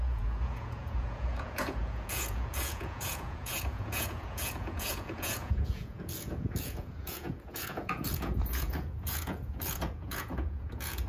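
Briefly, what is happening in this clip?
Hand ratchet wrench clicking as the bumper fasteners are run in and tightened.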